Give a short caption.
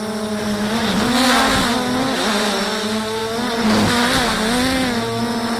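Blade 350 QX quadcopter's motors and propellers whirring as heard from the camera on board.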